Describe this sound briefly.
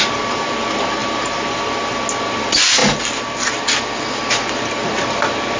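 Sharp metal clinks from handling and fitting a tool holder into a CNC mill's spindle, over a steady machine hum.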